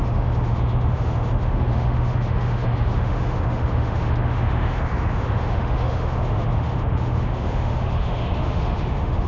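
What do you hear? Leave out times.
Steady low rumble of background noise.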